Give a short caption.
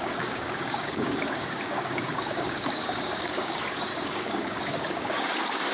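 Small forest brook babbling and trickling over rocks.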